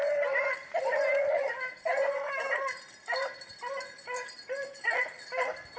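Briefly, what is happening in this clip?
Rabbit-hunting hounds baying in full cry, several dogs' calls overlapping in quick succession: the pack is running a rabbit's trail.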